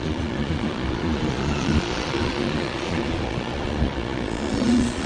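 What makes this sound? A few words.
electric train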